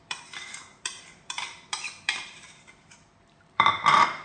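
A metal spoon scraping out a small bowl in several short strokes, then a louder clatter near the end as the spoon knocks against the frying pan.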